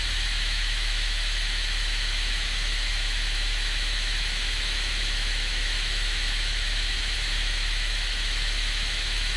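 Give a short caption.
Kitfox light airplane's engine and propeller running steadily, with a constant rushing hiss of wind over it.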